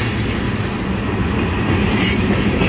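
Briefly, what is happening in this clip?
Freight train of flatcars carrying trash containers rolling past: a steady rumble of steel wheels on the rails with repeated clicking over rail joints.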